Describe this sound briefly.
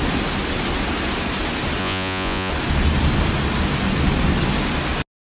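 Steady rainstorm, rain pouring in an even hiss.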